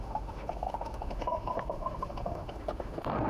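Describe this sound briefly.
Spring water pouring into a bottle as it is filled, with a pitched gurgle that rises as the bottle fills.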